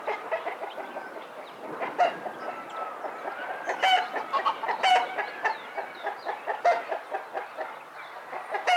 Soundscapes > Nature
A handful of roosters have a heated debate about the stranger wielding a fuzzy stick who has just entered their domain. I had to cut the low end and only one channel of the original stereo recording was usable due to excessive wind.